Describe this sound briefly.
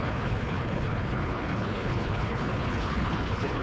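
Steady machinery din of a ship's engine room, the running plant blending into one unbroken drone, with a few faint high steady whines over it.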